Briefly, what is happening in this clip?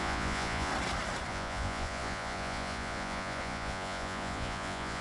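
Small bubbler fountain jets in a garden pond, splashing steadily: a continuous rush of falling water.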